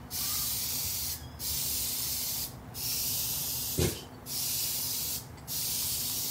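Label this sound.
spray bottle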